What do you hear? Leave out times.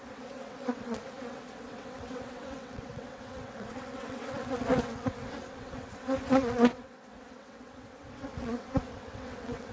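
Honeybees buzzing steadily in an open hive, a colony the beekeeper calls bad-tempered.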